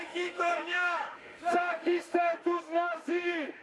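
Protest marchers shouting a rhythmic slogan chant in Greek, short shouted syllables in quick phrases with brief breaks between them.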